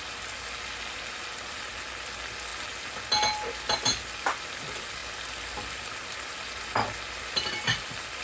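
Firm tofu cubes sizzling steadily in a frying pan with a little liquid. A few sharp clicks and knocks come in a cluster a little past the middle and again near the end.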